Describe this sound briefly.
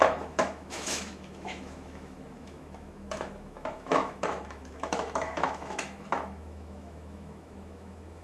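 Hard plastic clunks and clicks as a cordless drill and its charger are set into the moulded slots of a plastic carry case, in two bursts of handling.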